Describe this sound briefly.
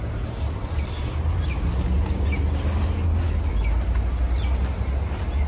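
Outdoor park ambience: scattered short bird chirps over a steady low rumble.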